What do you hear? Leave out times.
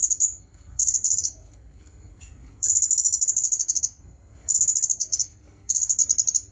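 Kemade kepala merah, a red-headed flowerpecker, calling.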